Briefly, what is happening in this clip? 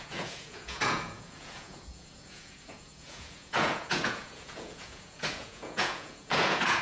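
Cleaver chopping through a whole roast pig.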